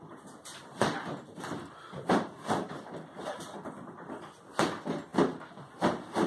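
Punches and kicks landing on a freestanding body-opponent bag (BOB) training dummy: about seven sharp thuds, several in quick pairs.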